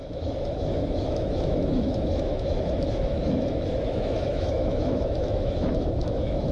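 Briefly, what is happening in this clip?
Heavy wind rush on the microphone of a bicycle-mounted camera at riding speed, mixed with tyre noise on asphalt.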